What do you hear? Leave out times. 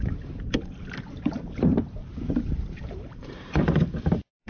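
Knocks, bumps and rustling against a plastic fishing kayak's hull and deck as fishing line and gear are handled.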